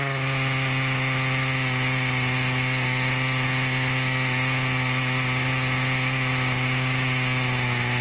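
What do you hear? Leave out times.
DLE 30cc single-cylinder two-stroke gasoline engine of a large RC model plane, heard close up from a camera on the airframe.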